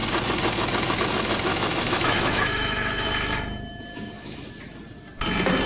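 A teleprinter clattering steadily, then an old desk telephone's electric bell ringing: one ring from about halfway that stops a second and a half later, and a second ring that starts suddenly and loud near the end.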